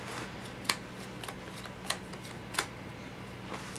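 Sleeved trading cards handled on a table: a few light clicks and snaps of the plastic card sleeves, three sharper ones roughly a second apart.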